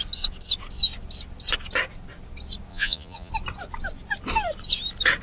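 Samoyed whining in a string of about a dozen short, high-pitched whimpers, some sliding down in pitch, with a few short sharp noises between them, over the low steady rumble of the car.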